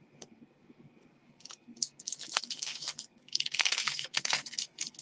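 Hockey trading cards handled by gloved hands: crisp rustling and clicking as cards slide and tap against one another. It starts about one and a half seconds in and is loudest a little past the middle.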